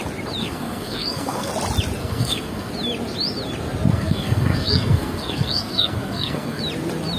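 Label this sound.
bird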